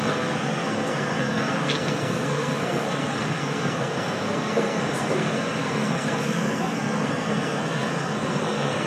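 R42 subway car rolling slowly through an underground station, heard from inside the car: a steady running noise from the wheels and motors, with a low hum and a few faint ticks.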